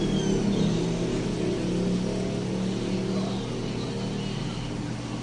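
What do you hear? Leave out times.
A motor vehicle's engine running, its pitch wavering.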